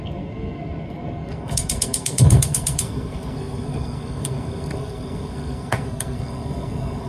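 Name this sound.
gas stove igniter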